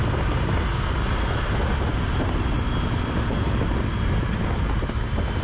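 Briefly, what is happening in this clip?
Steady wind rush on the microphone over the drone of a motorcycle riding at road speed on a wet road, unbroken throughout.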